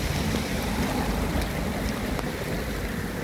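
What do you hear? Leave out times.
Heavy rain falling, a steady hiss with a few sharper drop ticks, over a low rumble of wind buffeting the microphone.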